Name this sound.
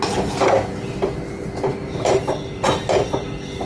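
spoon in pan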